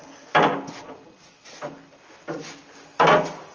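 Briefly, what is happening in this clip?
Socket and bar knocking and scraping against a new water heater anode rod's hex plug as it is worked into the threads on top of the tank: two sharp knocks.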